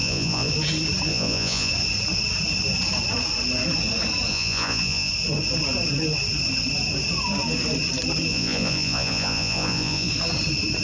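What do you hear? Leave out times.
Steady high-pitched drone of insects, several tones held without a break.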